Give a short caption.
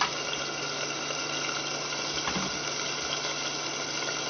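Salmon sizzling steadily as it fries slowly in a covered pan over medium heat, a constant hiss with a steady hum beneath it. A few light clinks of a spoon on a plate.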